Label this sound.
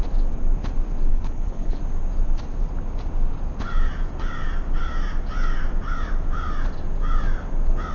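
crow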